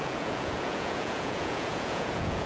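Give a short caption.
Heavy ocean surf breaking and churning among rocks, a steady wash of foam and spray.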